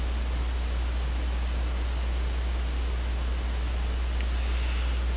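Steady hiss of recording noise with a strong, constant low electrical hum underneath; nothing else happens.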